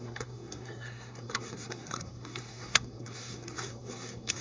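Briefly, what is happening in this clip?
Metal spoon clicking and scraping irregularly against a stainless steel bowl while mashing canned sardines, with a steady low hum underneath.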